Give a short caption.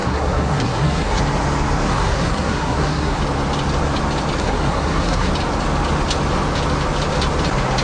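A car driving at speed on a highway, heard from inside: a steady engine hum over road and wind noise. The engine's pitch shifts up or down a few times, as with gear changes.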